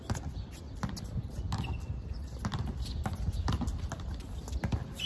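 Basketball bouncing on a hard outdoor court amid players' running footsteps, a knock every half second to second, with a short squeak about one and a half seconds in.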